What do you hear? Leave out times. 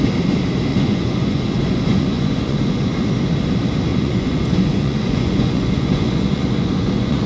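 Steady roar of an airliner's engines and airflow heard from inside the passenger cabin during the landing approach, with faint, steady whining tones above the roar.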